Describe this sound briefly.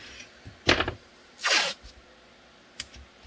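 Blue painter's tape being pulled off the roll in short strips and pressed and rubbed down by hand over a gun mold: a string of irregular short rasps with quiet gaps between them.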